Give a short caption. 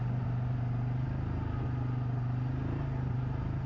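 Chainsaw running steadily under load while ripping a log into boards on a chainsaw mill.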